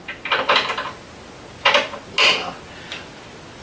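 Small metal cabinet-hardware parts rattling and clicking as they are handled and set down on a tabletop, in three short bursts within the first three seconds.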